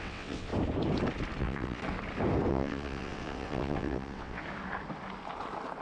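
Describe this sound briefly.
Mountain bike descending fast on a dirt and gravel track: wind buffeting the microphone, tyres crunching and the bike rattling over bumps.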